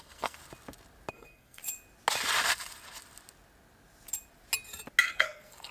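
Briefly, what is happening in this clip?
Making a mug of coffee by hand: packaging rustles and tears.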